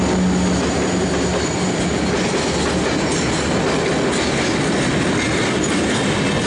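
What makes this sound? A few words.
freight train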